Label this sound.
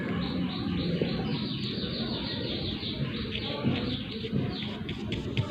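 bird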